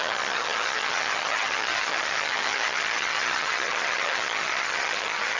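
Audience applauding steadily after a joke.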